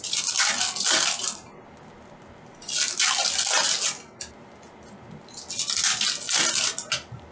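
Foil trading-card pack wrappers crinkling and tearing as the packs are handled and opened, in four bursts about three seconds apart.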